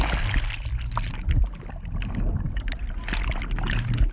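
Water heard through an underwater camera's housing: a muffled rush of churning water full of bubbles, with many scattered small pops and clicks.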